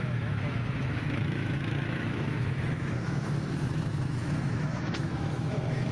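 Motorcycle engine running steadily while riding, mixed with wind and passing street-traffic noise.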